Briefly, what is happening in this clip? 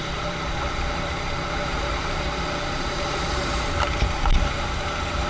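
Motorcycle engine running while riding.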